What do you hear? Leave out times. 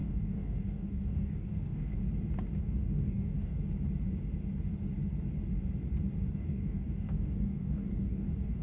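Inside the cabin of a Boeing 737-900 taxiing: its CFM56-7B engines at low power with a steady low rumble and a faint steady high tone.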